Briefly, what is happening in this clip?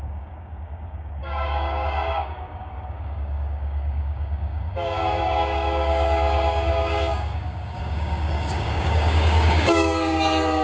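Union Pacific diesel locomotive sounding its K3L five-chime air horn in three blasts.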